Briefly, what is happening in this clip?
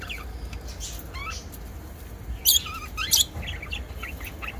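A pair of budgerigars chirping and chattering in short calls.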